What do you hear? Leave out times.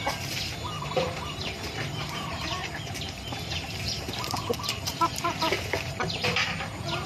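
Backyard chickens, a rooster and hens, clucking while they peck at grain. A songbird calls several times in quick runs of short, high, falling notes.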